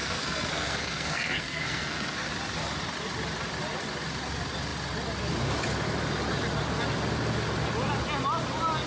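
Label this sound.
vehicle engine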